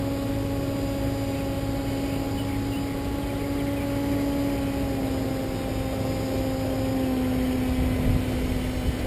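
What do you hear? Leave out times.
Distant paramotor engine heard from the ground as a faint, steady drone.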